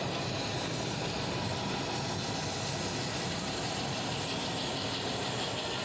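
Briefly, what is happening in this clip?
Recorded train sound played over loudspeakers for a sound installation in a large station hall, a steady, unbroken noise of a train running.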